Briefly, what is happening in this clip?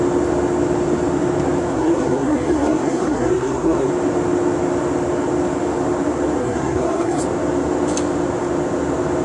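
A JR 103-series electric train standing at the platform, its onboard equipment humming steadily with one strong, even tone. A few faint, short high ticks come now and then.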